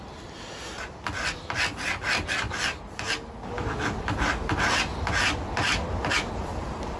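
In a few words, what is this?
pencil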